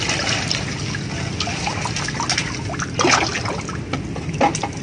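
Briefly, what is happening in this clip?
Water sloshing and splashing inside a netted fish pen.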